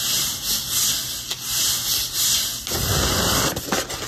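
A hand rubbing a sheet of paper flat against an inked gel printing plate in repeated strokes, pressing off a ghost print to clean the plate.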